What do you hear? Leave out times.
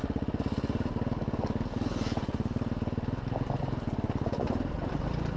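Dirt bike engine running at low, fairly steady revs on a rough downhill trail, with scattered knocks and rattles from the bike over rocks.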